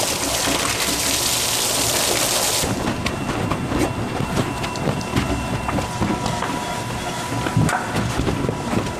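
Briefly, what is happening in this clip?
Stainless-steel feed mixer running as powdered eel feed is worked into dough, with a steady hum.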